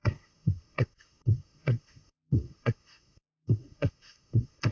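A run of short, sharp clicks, about two to three a second with a brief pause partway through, from scrolling down through a document on a computer.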